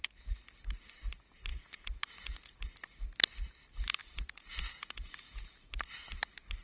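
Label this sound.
footsteps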